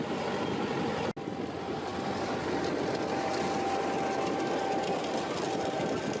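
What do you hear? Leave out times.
John Deere 6R tractor engine running steadily as it pulls a Gaspardo precision seeder through the soil.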